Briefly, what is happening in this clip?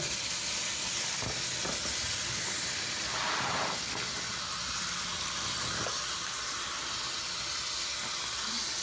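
A soapy sponge squeezed and squished in a sink full of shaving-cream lather, with wet clicks and squelches.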